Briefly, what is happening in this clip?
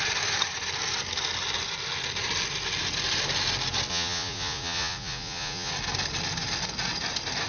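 Wilesco D36 toy steam roller running over loose stone chips.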